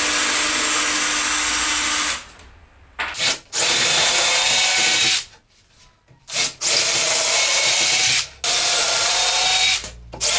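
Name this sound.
cordless drill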